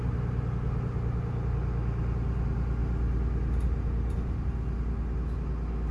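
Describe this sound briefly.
Dennis Trident double-decker bus driving, heard from the upper deck.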